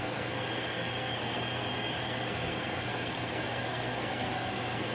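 Creality CR-10 3D printer running a print, laying down its first layer of PLA: a steady whir from its cooling fans with a few faint steady tones. A click and a brief dropout near the end.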